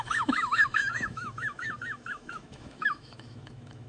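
High-pitched whimpering like a begging dog: a quick run of short whines that waver up and down and fade out about three seconds in.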